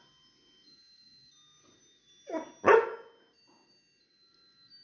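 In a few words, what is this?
dog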